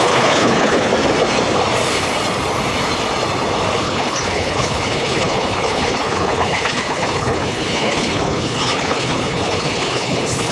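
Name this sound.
freight train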